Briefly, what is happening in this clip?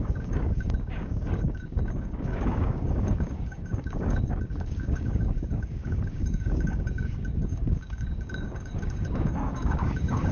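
Mountain bike descending a dry dirt singletrack: tyres rolling and crunching over the rough trail while the bike rattles and clatters, with continuous wind rumble on the helmet-camera microphone.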